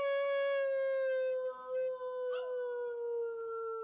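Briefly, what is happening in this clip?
A person howls to coax a pug into howling along.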